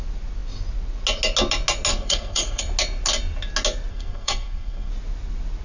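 Clockwork mechanism of a miniature 19th-century carousel being wound by turning its top finial: a run of sharp ratchet clicks, about five a second, that stops about four and a half seconds in.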